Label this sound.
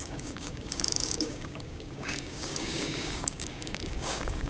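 fishing reel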